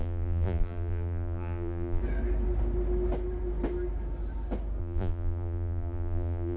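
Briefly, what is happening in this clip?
First Great Western HST (InterCity 125) passing close along the platform: a heavy steady rumble from the diesel power car and coaches.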